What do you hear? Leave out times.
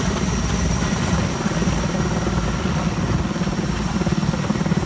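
Sikorsky S-64 Air Crane heavy-lift helicopter hovering and flying with an underslung load, its six-blade main rotor beating in a fast steady chop over the high whine of its twin turboshaft engines.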